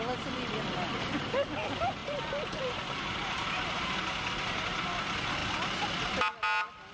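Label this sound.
fire truck siren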